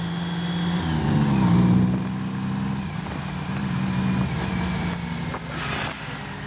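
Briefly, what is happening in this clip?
1988 BMW K75's inline three-cylinder engine running at low speed, its note rising and falling with throttle and gear changes, over wind noise.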